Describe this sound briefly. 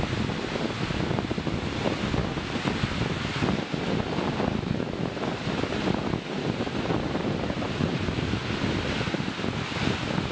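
Flash flood of muddy red water rushing and churning, a loud steady rush of water.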